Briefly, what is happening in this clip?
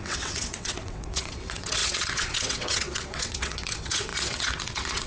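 Foil wrapper of a Bowman Chrome baseball card pack being torn open and crinkled by hand.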